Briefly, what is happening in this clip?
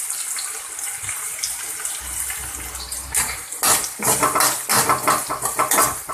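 Metal spatula stirring chopped onions and green chillies frying in oil in a pan: a faint sizzle, with the spatula scraping and knocking against the pan.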